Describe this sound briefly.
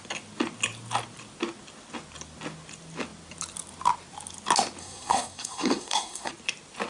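A person biting and chewing a lump of wet chalk close to the microphone.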